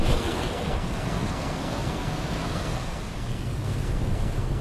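Storm wind blowing hard across the microphone, a dense rushing noise that drops somewhat in level about half a second in and then stays steady.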